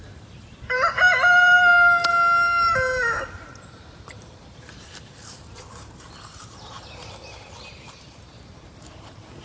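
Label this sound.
rooster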